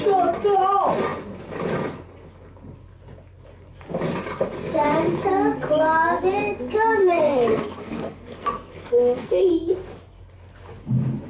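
A young child's high voice talking or babbling without clear words, in three stretches with short pauses between, the longest in the middle.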